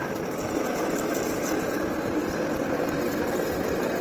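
Heavy-duty metal lathe running steadily while its cutting tool turns a large metal gear blank, with chips curling off the cut.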